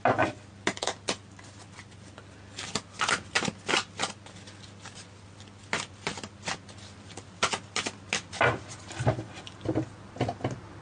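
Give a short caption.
Tarot cards being shuffled, cut and laid down on a wooden tabletop: an irregular string of sharp taps and clicks.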